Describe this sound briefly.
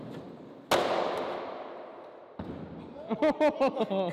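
A skateboarder falling, the board and body slamming onto a concrete floor: two heavy thuds.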